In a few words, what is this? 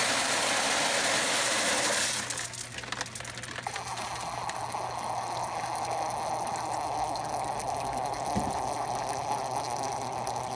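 clay pebbles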